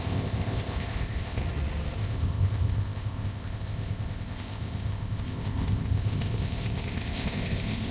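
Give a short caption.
Diesel engines of Union Pacific freight locomotives running as the units pass one after another, a deep steady drone that swells and eases as each locomotive goes by, over the noise of the train rolling on the rails.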